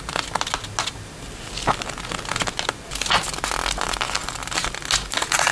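A stack of printed scrapbooking paper sheets being flipped through by hand: crisp flicks and taps as each sheet is turned, with a soft paper-on-paper rustle over the second half. The sharpest flicks come a little after three seconds and just after five.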